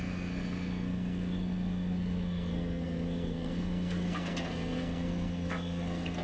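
Caterpillar 336 hydraulic excavator's diesel engine running steadily under load, with a few sharp knocks about four and five and a half seconds in as earth and rock are dumped into a dump truck's steel bed.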